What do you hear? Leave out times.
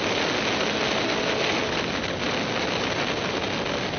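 Onboard sound of a Caterham SP/300.R racing sports prototype at speed: its supercharged four-cylinder engine running under load with air rushing over the open cockpit.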